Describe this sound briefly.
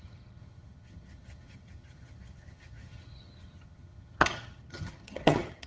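Light scratching and brushing on the iPhone 5's metal frame as a wooden toothpick and a small brush work over it, over a low steady hum.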